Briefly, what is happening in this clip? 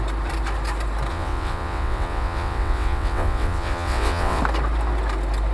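Off-road vehicle engine running steadily at low speed as it pushes through dense brush. Branches scrape and knock against the body.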